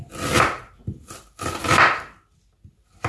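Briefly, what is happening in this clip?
Kitchen knife slicing an onion on a wooden cutting board: about a dozen irregular cuts, each ending in a knock of the blade on the board.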